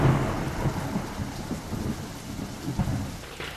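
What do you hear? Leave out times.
Steady heavy rain with rolling thunder.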